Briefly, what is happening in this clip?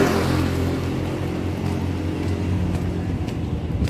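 A motor vehicle passing on the street.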